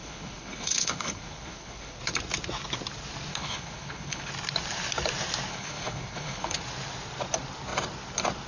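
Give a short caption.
Hand wrench and steering wheel puller clinking and clicking as the puller's bolts are turned to draw the steering wheel off its shaft.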